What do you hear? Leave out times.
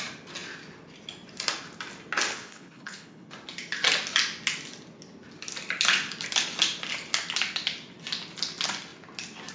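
Stiff clear plastic blister packaging crinkling and crackling in irregular bursts as hands pull small toy accessories out of their moulded tray.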